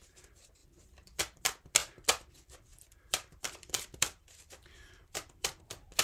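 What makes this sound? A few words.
playing cards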